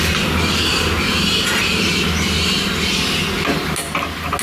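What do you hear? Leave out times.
Birds chirping outdoors.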